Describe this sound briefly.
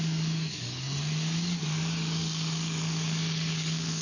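Antique tractor engine running flat out under load while pulling a sled.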